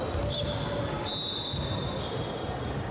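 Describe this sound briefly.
Basketball game sounds on a hardwood court: a ball bouncing repeatedly, with several short, high squeaks of sneakers.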